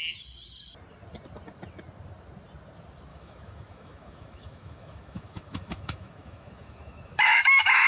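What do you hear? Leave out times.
Red junglefowl roosters crowing.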